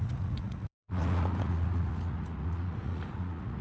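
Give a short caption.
Steady low drone of distant highway traffic.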